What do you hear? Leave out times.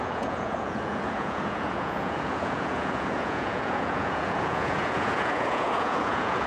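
Canadian Pacific freight train led by GE AC4400CW and ES44AC diesel locomotives approaching and getting steadily louder, with engine and wheel noise.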